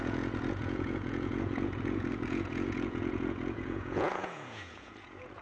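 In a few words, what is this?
motorcycle engine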